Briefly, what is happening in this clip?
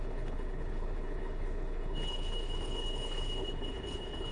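Mercedes-Benz Citaro city bus's rear-mounted diesel engine idling steadily while the bus stands at a stop.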